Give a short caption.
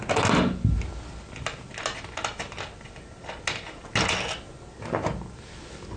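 Screwdriver undoing the screws of a plastic light switch faceplate: irregular small clicks and scrapes of the blade turning in the screw heads, with a few louder clicks.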